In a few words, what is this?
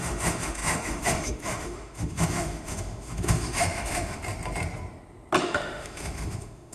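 handsaw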